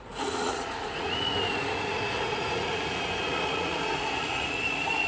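Handheld power tool running steadily with a high whine, cutting into rusty sheet steel. A couple of brief scrapes come first, and the tool settles into a continuous run about half a second in.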